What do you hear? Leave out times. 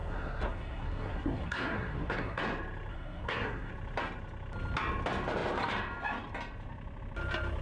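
John Deere 35G mini excavator's diesel engine running with its travel alarm beeping on and off, amid repeated clanks and bangs of the steel tracks, bucket and ramps on the trailer as the machine is unloaded.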